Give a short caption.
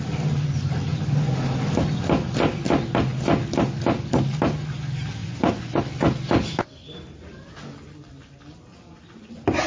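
Chef's knife chopping on a plastic cutting board, mincing garlic.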